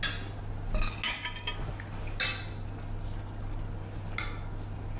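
Metal spoons and forks clinking and scraping on ceramic dinner plates as people eat: a few separate sharp clinks, the loudest cluster about a second in, over a steady low hum.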